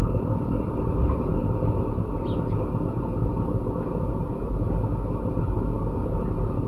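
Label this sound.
ambient rumble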